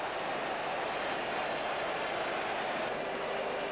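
Steady noise of a football stadium crowd, with a faint single held tone joining in near the end.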